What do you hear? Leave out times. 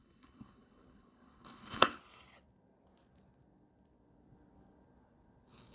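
Chef's knife slicing through strawberries and striking a wooden cutting board.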